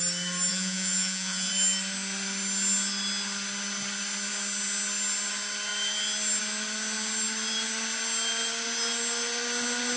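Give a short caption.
Brushless spindle motor of an opened hard drive spinning its platter, overvolted by an external ESC: a whine that climbs steadily in pitch and grows slowly louder as the motor speeds up far past its rated speed.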